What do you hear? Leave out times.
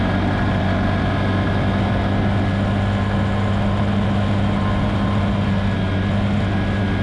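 Motorcycle engine running at a steady cruising speed while riding, over road and wind noise.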